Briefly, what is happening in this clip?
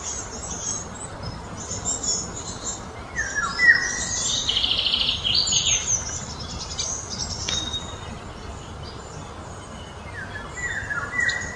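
Birds calling outdoors.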